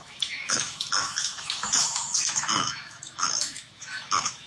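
Macaque chewing and biting food: irregular crunching and smacking clicks, several a second.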